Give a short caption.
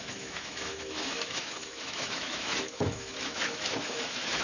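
Clear plastic wrapping crinkling and rustling as it is pulled up off a band saw.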